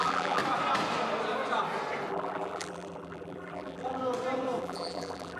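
Badminton rally: sharp racket strikes on the shuttlecock and thuds of footwork on the court, echoing in a large sports hall over indistinct spectator chatter.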